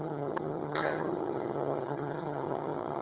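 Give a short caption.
Car engine and road noise heard inside the cabin while driving.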